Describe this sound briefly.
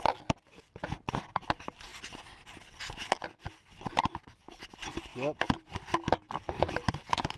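Close-up handling noise from the camera being jostled against clothing: continuous rustling and crinkling broken by many sharp clicks and knocks.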